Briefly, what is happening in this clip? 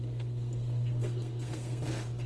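Industrial sewing machine's motor humming steadily.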